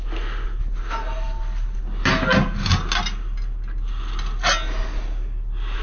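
Hard ceramic tiles and tiling tools knocking and clinking as they are handled, with a few quick taps about two seconds in and another near the end.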